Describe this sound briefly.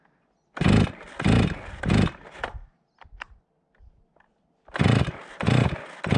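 Stihl MS 270 two-stroke chainsaw being pull-started: four rounds of three or four rapid starter-cord pulls with pauses between, the engine not keeping running. This is a worn saw that the owner says runs and bogs and needs a rebuild.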